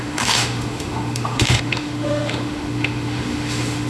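Handling noise: a soft rustle about half a second in and a sharp click about one and a half seconds in, with a few fainter ticks, over a steady low hum.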